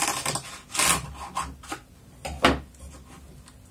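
Fingers rubbing and scraping at the rim of a subwoofer speaker driver: a longer scrape at first, then four or five short scrapes, and quiet for about the last second.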